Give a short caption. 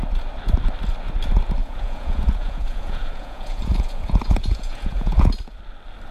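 Mountain bike ridden fast over a dirt singletrack, heard from the rider's camera. Wind buffets the microphone with a steady rumble, and frequent knocks and rattles come from the bike jolting over the trail.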